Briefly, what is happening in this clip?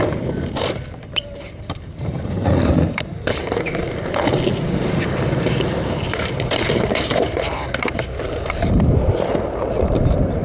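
Skateboard wheels rolling over smooth concrete, broken again and again by sharp clacks of the board striking the ground.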